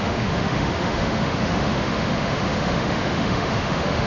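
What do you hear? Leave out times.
Swollen river water rushing steadily over a low weir.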